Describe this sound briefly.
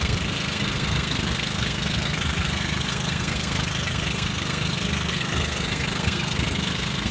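Engine of an outrigger banca boat running steadily underway, a very loud noise.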